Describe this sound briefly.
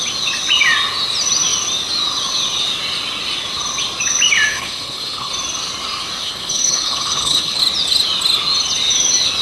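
Forest ambience of insects chirping in steady, evenly repeating pulses at several pitches. A few short descending bird calls come now and then.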